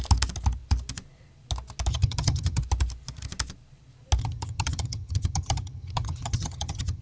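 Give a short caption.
Fast typing on the keyboard of a 2021 16-inch MacBook Pro, a scissor-switch keyboard rather than the older butterfly design: runs of quiet, not very clicky keystrokes in bursts with short pauses.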